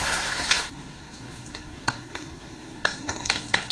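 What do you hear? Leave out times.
Egg-dipped bread slice for French toast frying in oil in a steel kadai.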